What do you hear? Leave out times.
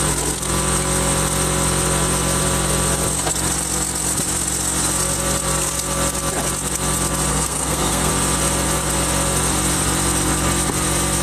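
A faint, steady hum and buzz with a high hiss, unchanging throughout, with no distinct impacts or changes in pitch.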